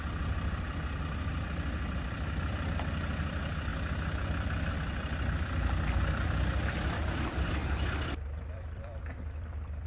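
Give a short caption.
Land Rover Discovery's engine running steadily at low revs as the 4x4 crawls over a rocky off-road track, with occasional sharp knocks.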